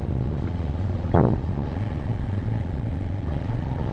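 Motorcycle engine running steadily at low speed with a low, even hum, heard from the rider's seat; a brief thump about one and a half seconds in.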